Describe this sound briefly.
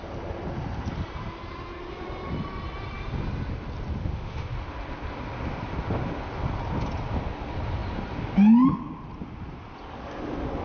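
Steady street traffic and wind noise while riding an electric bicycle.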